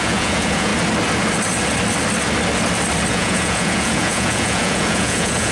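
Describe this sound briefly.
Band sawmill running and cutting lengthwise through a bayur log: a loud, steady mechanical noise over a continuous hum.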